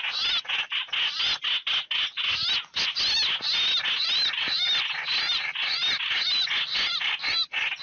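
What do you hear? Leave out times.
Red-whiskered bulbuls calling in a rapid, dense string of short, arching notes with hardly a pause, the sound of the birds fighting.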